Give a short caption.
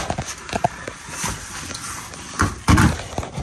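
Irregular knocks, scrapes and rustling from movement among the wood and branches of a water monitor's enclosure.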